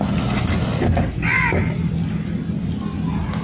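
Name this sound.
crow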